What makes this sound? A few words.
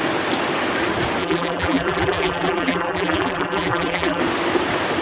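ambient noise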